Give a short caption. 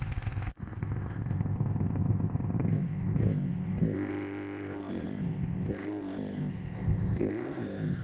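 Motorcycle engines: first a small dirt bike engine rising and falling in pitch.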